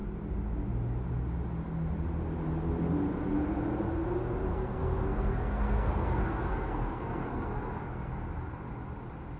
Brussels, Rue de Lausanne in a tube, kind of 20 cm diameter from a construction site.